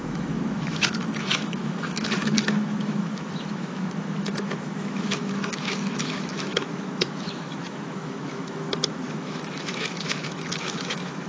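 T8 Torx screwdriver turning out the small screws of the Time Capsule's drive-holding plate: irregular small clicks and scrapes of the bit in the screw heads, over a faint steady hum.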